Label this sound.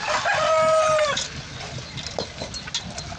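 frying, rooster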